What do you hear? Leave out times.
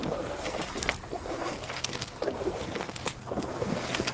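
Wellington boots wading through shallow floodwater.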